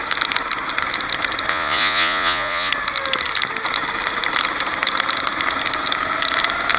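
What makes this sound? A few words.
kart engine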